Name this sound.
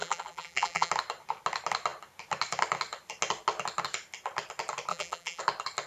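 spoon in bowl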